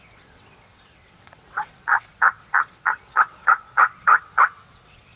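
Turkey calling: a run of about ten loud, short, evenly spaced notes, roughly three a second, starting about two seconds in and stopping abruptly.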